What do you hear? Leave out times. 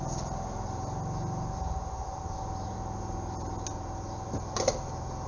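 Hot air rework gun blowing steadily, a hum and hiss with a faint steady whine, as it melts solder to fit an SMD resistor on a circuit board.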